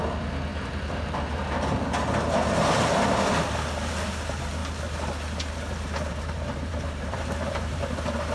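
Yanmar HS2000 sugarcane harvester's engine running steadily under load, with a louder noisy swell about three seconds in and scattered crackles.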